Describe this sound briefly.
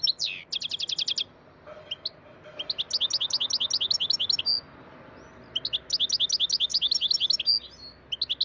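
European goldfinch singing.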